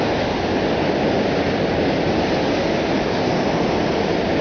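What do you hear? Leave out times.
Steady rush of whitewater rapids churning and swirling against rocks.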